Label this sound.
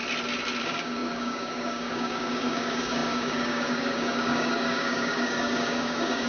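bandsaw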